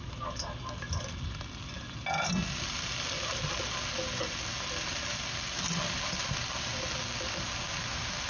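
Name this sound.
frying food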